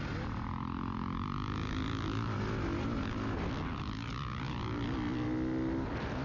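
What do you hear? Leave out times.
Motocross bike engine running hard, revving up and down over and over as the throttle is worked, with wind buffeting underneath.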